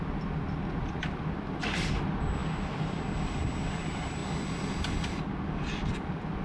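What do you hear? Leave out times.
Steady low hum and noise, with scattered sharp clicks and knocks of tools and parts as a cordless drill/driver is worked at the steering column.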